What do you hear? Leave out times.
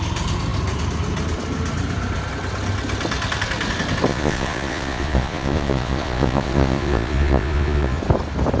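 A vehicle's engine running with road and traffic noise while riding through city traffic, with frequent short knocks and rattles.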